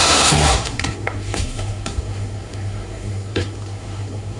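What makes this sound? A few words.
power tool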